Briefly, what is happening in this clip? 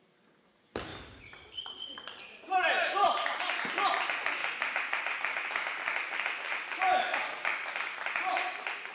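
Table tennis ball clicking off the rackets and the table in rallies, with stretches of loud voices echoing in the hall.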